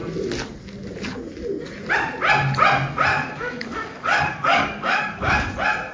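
Rajapalayam puppies yapping in a quick steady series of short, high-pitched yaps, about three a second, starting about two seconds in.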